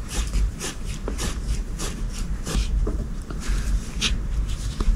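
Light scratchy rustling of yarn and knitted fabric being handled and pulled as a hat top is stitched and cinched closed by hand, a quick irregular run of short strokes.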